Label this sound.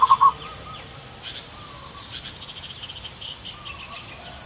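zebra dove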